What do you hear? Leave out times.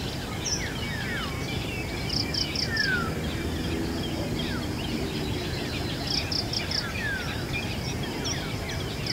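Outdoor chorus of many small birds, with short rising chirps and lower whistled calls over a steady high insect trill.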